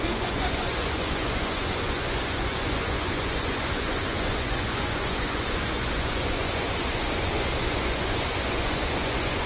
燦光寮遺跡, 雙溪區新北市 - Ancient ruins
In the mountains, Stream sound, Ancient ruins, the ancient trail
Sonu PCM D100 XY
New Taipei City, Taiwan, 5 November 2018